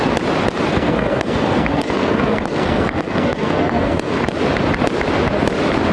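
Fireworks display: rapid pops and crackles, several a second, over a steady hissing rush from ground-launched comets and fountains.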